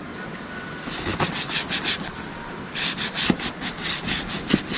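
Hand rubbing shoe cream into a leather jacket: repeated short rubbing strokes on the leather that begin about a second in and speed up to about four a second after three seconds.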